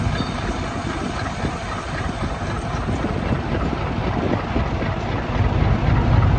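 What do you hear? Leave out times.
Diesel engine of a rebuilt cab-over truck idling steadily.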